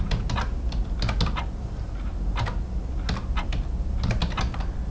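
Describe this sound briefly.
Typing on a computer keyboard.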